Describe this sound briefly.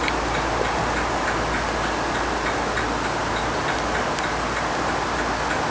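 Steady outdoor background rumble and hiss with a few faint, irregularly spaced ticks.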